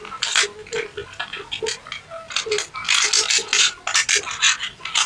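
A small makeup box being opened and a round compact taken out and handled: scattered clicks, taps and short rustles of packaging and plastic.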